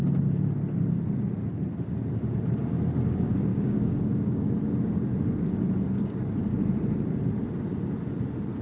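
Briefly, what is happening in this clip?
Steady low rumble of a car's engine and tyre noise heard from inside the cabin while it creeps along in slow traffic.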